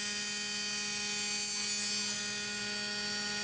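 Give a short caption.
CNC crankshaft machining centre running as it cuts a steel crankshaft.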